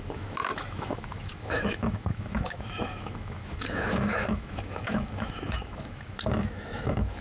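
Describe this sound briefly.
Someone eating soup.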